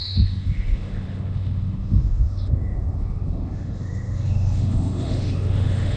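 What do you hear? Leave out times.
Small woodland birds singing.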